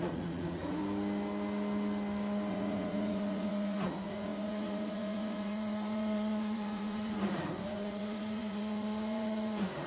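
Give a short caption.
Countertop electric blender running, puréeing fresh amora berries for jam.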